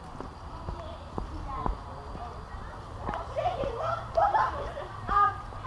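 Footsteps on asphalt, sharp knocks about two a second, with people talking in the background from about halfway through.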